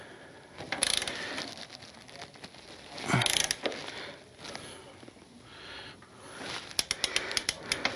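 Ratcheting torque wrench clicking in short strokes as the lower rear shock bolt is tightened toward 40 foot-pounds. There is a louder clunk about three and a half seconds in and a quick run of ratchet clicks near the end.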